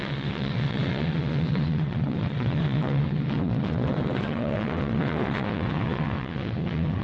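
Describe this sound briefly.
Film battle sounds of explosions.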